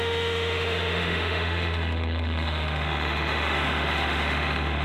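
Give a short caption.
Align T-Rex 550 electric RC helicopter, heard from the camera on board.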